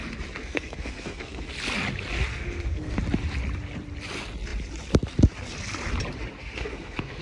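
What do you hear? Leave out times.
Wind buffeting the microphone and water rushing and splashing against the hull of a small sailing dinghy under way.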